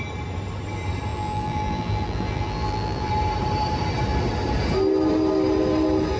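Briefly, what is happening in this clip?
Amtrak Capitol Corridor passenger train pulling out, with a Siemens SC-44 Charger diesel locomotive pushing at the rear: a steady rumble of the bilevel coaches rolling past and a high whine slowly rising in pitch.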